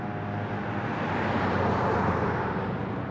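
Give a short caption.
Federal Signal 2001-130 outdoor warning siren sounding the attack signal.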